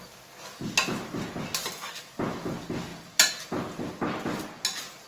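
Metal ladle scraping and knocking against the sides and bottom of a pressure cooker pot while stirring a wet mix of rice, lentils and greens, in irregular strokes with a sharp clank about three seconds in.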